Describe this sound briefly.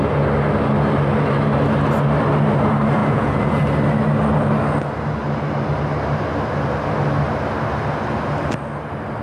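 Steady distant engine drone: a low hum under a wide rush of noise.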